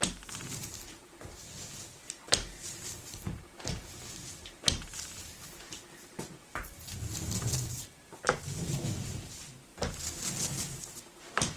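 Hand roller rolling over paper laid on pasted silk and binder's board, pressing out the air, with a low rumble in stretches. Sharp knocks and clicks come every second or so as tools and a plastic tub are handled on the worktable.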